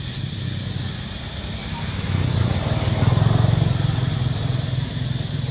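A motor vehicle engine running, a low steady hum that swells louder about two seconds in and eases off again, over a steady high insect drone.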